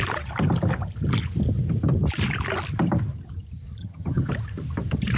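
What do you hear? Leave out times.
Water slapping irregularly against the hull of a canoe under way on choppy water, with wind buffeting the microphone as a steady low rumble.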